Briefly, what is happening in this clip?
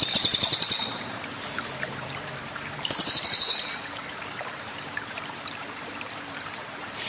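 Crested jay (cililin) giving loud, high, buzzy rattling calls in a series of bursts.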